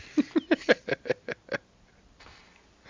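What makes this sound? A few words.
laughter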